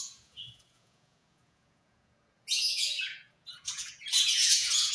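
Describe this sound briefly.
A flock of budgerigars chirping and warbling together, a dense, busy chatter in clumps with short pauses.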